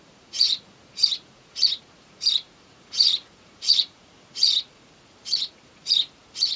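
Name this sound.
house sparrow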